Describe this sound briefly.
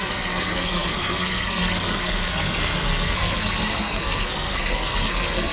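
NGG16 Garratt steam locomotive No. 143 simmering while it stands, with a steady hiss and rumble and no exhaust beats.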